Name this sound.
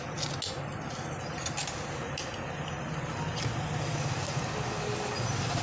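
screws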